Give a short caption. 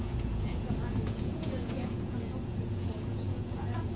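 City bus interior.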